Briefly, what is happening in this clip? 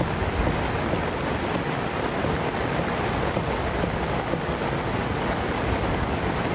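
Heavy rain pouring down, a loud steady hiss that does not let up.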